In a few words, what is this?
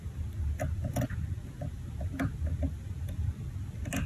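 lock pick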